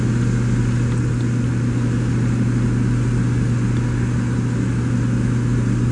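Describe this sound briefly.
Steady low hum of running machinery, even and unchanging.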